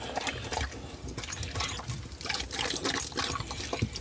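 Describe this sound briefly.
Brittany mother dog licking and nuzzling her newborn puppy clean just after the birth: irregular wet licking and snuffling sounds.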